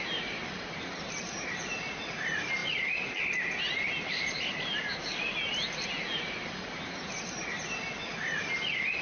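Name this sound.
birds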